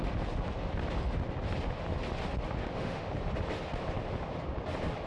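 Train running over a steel truss railway bridge, heard from a carriage window: a loud steady rumble with rapid clattering knocks, and wind buffeting the microphone.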